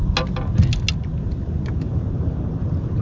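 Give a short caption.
Clicks and knocks of fishing gear being handled in a boat, over a steady low rumble.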